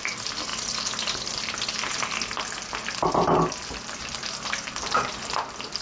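Stuffed green chilies sizzling and spitting in hot oil in an aluminium wok, with many sharp crackles from the cumin and mustard seeds frying in it. There is a brief, louder clatter about three seconds in.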